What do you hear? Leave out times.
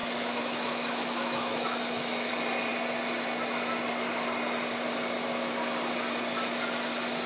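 Steady whirring hum of a small electric motor with a constant low tone.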